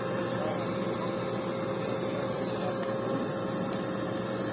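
A vehicle engine running steadily with a constant hum, nothing starting or stopping.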